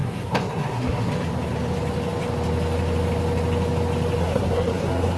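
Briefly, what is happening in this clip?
Brastemp BWT12 12 kg top-load washing machine spinning its drum with a steady low hum.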